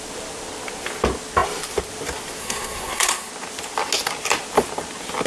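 Cardboard and plastic toy packaging being handled and opened: a scatter of separate sharp clicks and knocks, several over a few seconds.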